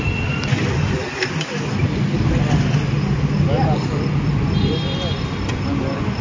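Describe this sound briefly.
Road traffic at a busy street checkpoint: a steady rumble of motorbike and auto-rickshaw engines with people talking and a few short horn toots.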